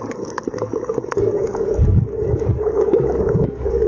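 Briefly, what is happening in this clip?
Muffled underwater sound picked up by a camera held under the water while snorkeling: a steady low rush of water with scattered faint clicks and crackles.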